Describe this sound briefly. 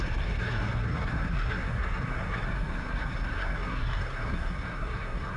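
Steady road noise of a motorcycle riding through traffic: engine and tyre noise, wind rumbling on the microphone, and trucks and motorcycle tricycles running close by.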